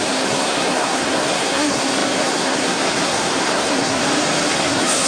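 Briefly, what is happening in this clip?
CNC wood panel nesting router running over a board: a steady, loud whir of the spindle and its dust extraction.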